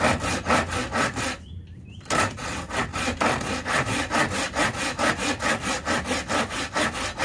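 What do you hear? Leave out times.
Tekiro folding saw cutting through a wooden board by hand, its coarse teeth rasping on each push-pull stroke.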